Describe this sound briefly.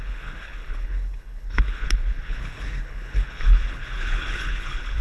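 Wind buffeting a helmet-mounted camera's microphone while riding a dirt trail: a steady low rumble with a hiss of rushing air and tyre noise, broken by several sharp knocks.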